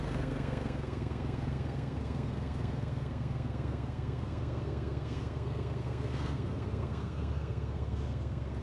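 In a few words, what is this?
vehicle engine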